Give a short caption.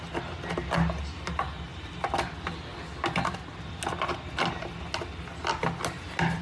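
Plastic press-down pump of a kitchen dish-soap dispenser with a sponge caddy, clicking as it is pushed down again and again: a run of about twenty irregular sharp clicks.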